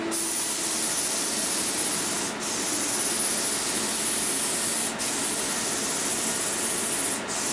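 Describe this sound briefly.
Paint spray gun spraying.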